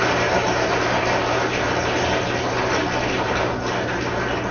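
Water gurgling and sucking air in at a reef tank's return nozzle and its two drilled siphon-break holes, as the back-siphon into the sump breaks with the return pump off. The sound eases and grows patchier about three and a half seconds in.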